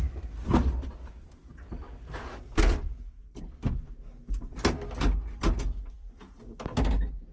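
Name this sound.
tractor engine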